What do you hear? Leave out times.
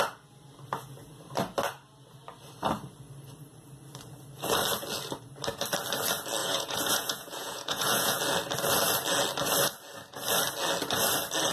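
Tefal pull-cord manual food chopper being worked.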